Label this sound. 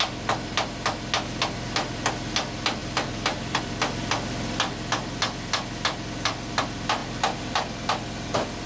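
engine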